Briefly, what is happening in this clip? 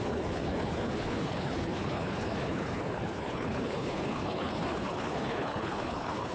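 Ocean surf washing on a beach, a steady rush that swells and eases slowly, with wind buffeting the microphone.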